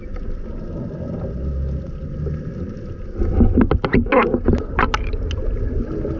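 Muffled sea water sloshing at the surface, heard through an underwater camera housing. About three and a half seconds in, a quick run of sharp splashes and bubbling comes as a freediver duck-dives from the surface and kicks down.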